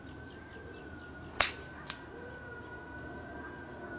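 A 5-iron strikes a golf ball in a short, firm half-swing for a low punch shot: one sharp click about one and a half seconds in, then a fainter click half a second later.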